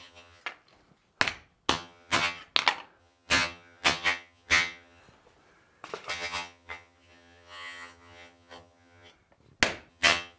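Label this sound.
hammer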